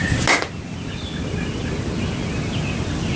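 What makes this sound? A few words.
outdoor ambience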